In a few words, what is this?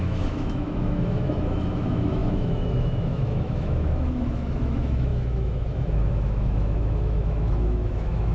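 tractor engine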